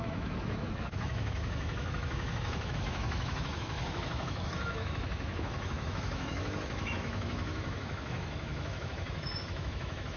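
Auto-rickshaw's single-cylinder engine running steadily close by as it creeps through a water-filled pothole, a low, even rumble throughout.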